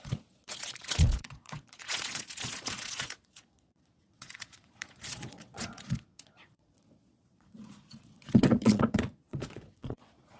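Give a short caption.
Zipper of a hard-shell pencil case being pulled open and closed, between bouts of handling the pencils and other things inside. The sound comes as a string of short scraping bursts with brief pauses between them.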